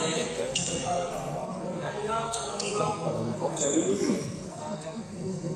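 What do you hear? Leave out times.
A badminton doubles rally: irregular sharp smacks of rackets hitting the shuttlecock and short high squeaks of shoes on the court floor, echoing in a large hall, with people's voices underneath.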